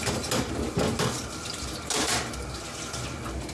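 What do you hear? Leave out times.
Kitchenware clattering off and on over a steady faint hum.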